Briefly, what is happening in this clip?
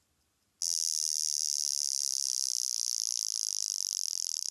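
Vintage Girard-Perregaux mechanical alarm wristwatch ringing: the alarm hammer strikes too fast for single blows to be heard, giving a loud, high metallic buzz.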